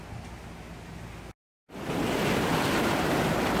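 Tropical-storm wind: a faint rush at first, then, after the sound cuts out briefly about one and a half seconds in, a much louder steady rush of a major storm rolling in.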